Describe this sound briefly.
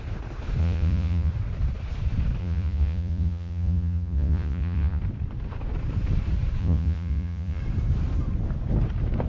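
Heavy wind buffeting the action camera's microphone as a mountain bike descends fast, mixed with the low noise of tyres rolling over snow and bare ground.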